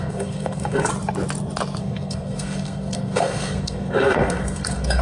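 Small glass spice jar of paprika shaken over a bowl of flour: light ticks and rattles from the jar, with a sharper knock about four seconds in.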